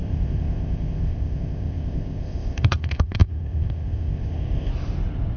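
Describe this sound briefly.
Steady low rumble of a four-wheel-drive vehicle driving on a slushy, snow-covered road, heard from inside the cabin.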